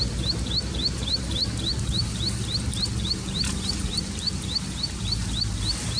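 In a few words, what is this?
engine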